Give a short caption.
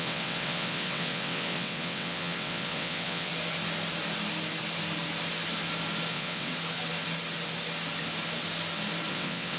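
High-speed CNC milling spindle turning a miniature ball-nose end mill at 20,000 RPM while it cuts hardened 50 HRC medium-carbon steel. It is a steady hiss with a low, constant hum underneath.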